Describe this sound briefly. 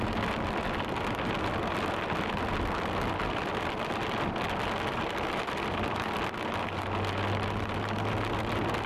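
Heavy rain pelting a car's roof and windshield, mixed with the engine's low hum and tyres hissing on the wet road, heard from inside the cabin as a steady, unbroken roar of noise.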